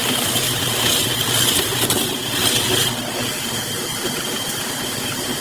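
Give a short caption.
Drill press motor running with a 1 1/4 inch Forstner bit boring into a wood block: a steady hum and high whine, with the cutting noise growing louder in two stretches as the bit bites into the wood.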